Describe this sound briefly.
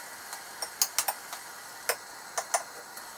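Metal kitchen tongs clicking and tapping lightly and irregularly as meatballs are lifted off plates and dropped into the cookers' inner pots.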